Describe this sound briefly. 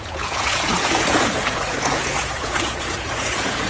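Splashing and rushing water as a person wades through a shallow stream in rubber boots, the splashes swelling and easing as he moves.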